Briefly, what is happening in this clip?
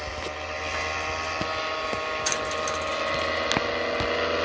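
Paramotor engine and propeller running hard through the take-off run and climb-out, a steady pitched drone.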